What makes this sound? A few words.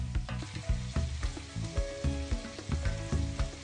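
frying vegetables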